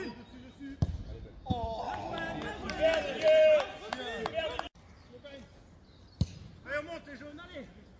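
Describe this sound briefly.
A football kicked several times on grass, each kick a short thud, amid players' shouts across the pitch.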